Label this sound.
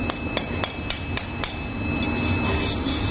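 metal knocking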